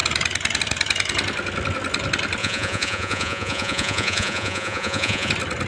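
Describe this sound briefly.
JCB 3DX backhoe loader's diesel engine running steadily as the machine moves about.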